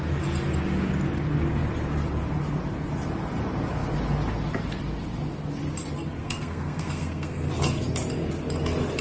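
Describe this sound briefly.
Chopsticks clicking against a ceramic rice bowl during a meal.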